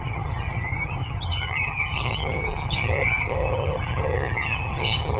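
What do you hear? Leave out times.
Wild songbirds chirping and singing.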